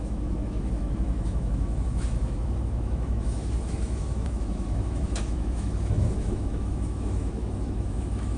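Steady low running rumble inside a CRRC-built diesel multiple unit train in motion, with a few faint clicks.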